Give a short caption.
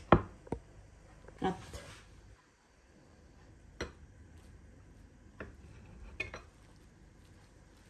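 Kitchen knife cutting through a soft steamed cake on a ceramic plate, the blade knocking against the plate in a series of short sharp clicks.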